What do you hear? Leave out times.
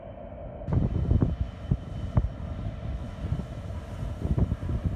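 Class 66 diesel locomotive's two-stroke V12 engine running with a steady drone.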